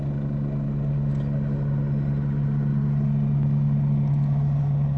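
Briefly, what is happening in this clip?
Helicopter flying overhead, a steady low drone of rotor and engine.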